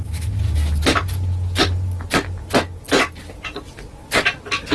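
Seal driver tapped with a hammer, a series of irregular, fairly light knocks, driving a new rear seal into the 4L80E transmission case.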